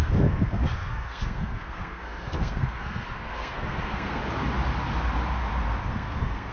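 Wind buffeting the microphone: a steady low rumble that swells and eases a little with the gusts.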